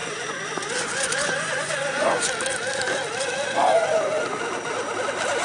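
Scale RC rock crawler's electric motor and gears whining, the pitch wavering up and down as the throttle is eased on and off over rocks and a wooden ramp, with a few light knocks.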